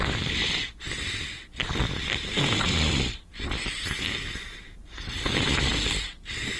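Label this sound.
breathing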